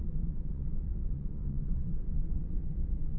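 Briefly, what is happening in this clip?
Steady low rumble of road and engine noise from a car moving along a highway.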